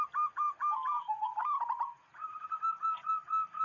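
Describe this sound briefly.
Zebra dove (perkutut) cooing in repeated phrases, each made of quick stuttering notes and falling notes that end in a longer held note, with short pauses between phrases.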